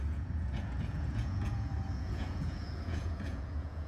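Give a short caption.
Bombardier Flexity 2 tram running slowly past on street track, its low rumble swelling as it draws close, with several sharp clicks from the wheels on the rails.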